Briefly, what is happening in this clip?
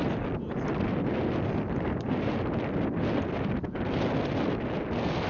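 Steady wind noise buffeting the microphone, a dense rush strongest in the low range with no let-up.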